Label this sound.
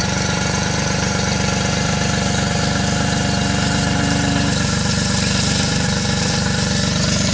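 outboard motor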